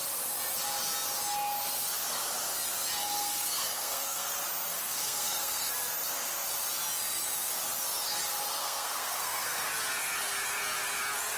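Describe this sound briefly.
Electric angle grinder grinding a steel frame, its motor whine running steadily under a grinding hiss.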